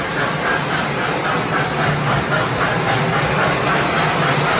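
O-gauge model trains running around the layout: a steady motor and wheel hum with a rhythmic beat about three times a second.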